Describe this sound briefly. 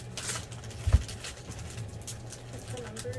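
Foil trading-card packs being torn open and crinkled by hand.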